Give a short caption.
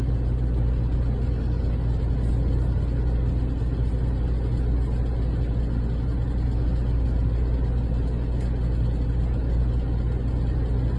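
Steady low hum that does not change.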